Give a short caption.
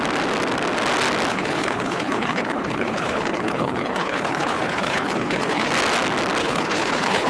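Onboard sound of an electric RC plane in flight: the motor and propeller run steadily while air rushes over the microphone, loud and unbroken.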